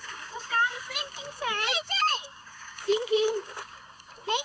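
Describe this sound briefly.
Young children's high-pitched voices and squeals, with the splashing of feet wading through shallow water.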